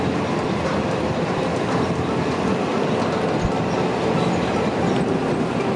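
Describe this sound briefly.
Passenger train running along the track, heard from aboard a carriage: a steady running noise of wheels and carriage.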